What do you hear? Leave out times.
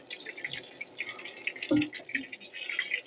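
Coated chicken drumsticks shallow-frying in hot oil in a pan, crackling and spitting constantly.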